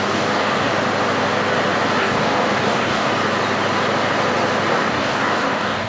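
Steady outdoor din of road traffic and a departing diesel-hauled passenger train, even in level throughout. It cuts off abruptly near the end, giving way to a thud.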